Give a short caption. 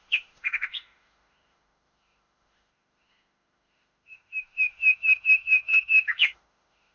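Red-billed hornbill calling in three bouts of rapid, evenly repeated notes.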